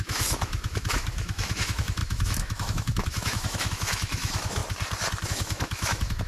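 Ice auger's small engine running steadily with a fast low pulsing, drilling a hole through the lake ice, with light clattering.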